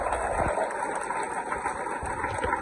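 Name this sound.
applause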